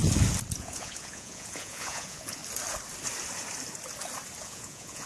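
Wind buffeting the microphone with a low rumble for the first half-second or so, then a quieter steady hiss of wind over choppy water with faint small splashes of ripples.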